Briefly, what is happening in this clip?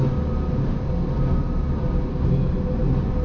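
Gornergrat Bahn electric rack-railway train running downhill.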